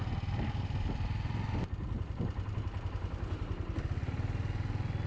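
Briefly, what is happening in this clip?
Suzuki Volty 250's single-cylinder engine running steadily at a constant speed, with no revving.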